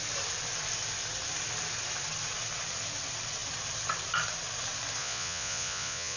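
Vegetables (carrot, capsicum, onion and peas) sizzling steadily in hot oil in a metal kadhai as they stir-fry. A couple of light clicks come about three and a half seconds in.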